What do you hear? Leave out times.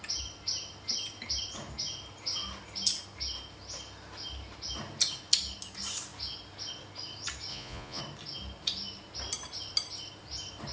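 A metal spoon and chopsticks clinking now and then against china bowls and plates during a meal.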